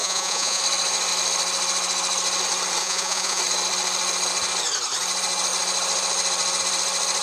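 Handheld 1200 W electric immersion blender running with its milk-frother whisk attachment in a glass of fat-free milk, frothing it. The motor gives a steady high whine that briefly dips in pitch and recovers about four and a half seconds in.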